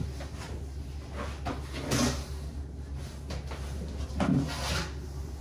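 Cardboard box and packaging being handled while it is opened: a few scraping, rustling knocks. The loudest comes about one and a half seconds in, and a short low thump lands near the end.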